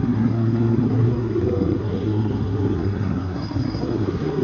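Steady low rumble of road traffic, with a couple of faint, short, high bird calls.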